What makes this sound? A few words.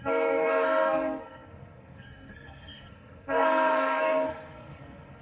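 train horn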